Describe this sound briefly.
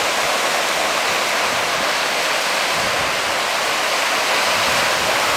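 Steady wash of ocean surf on the shore: an even hiss with no separate wave crashes standing out.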